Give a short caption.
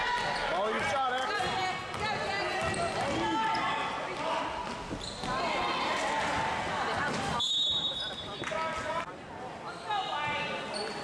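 A basketball being dribbled and bounced on a gym floor during play, a run of short thuds, under a steady background of spectators' voices.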